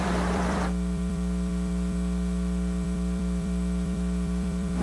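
Electrical mains hum from the sound system: a steady low hum, joined by a brighter, many-toned buzz from about a second in that drops away near the end.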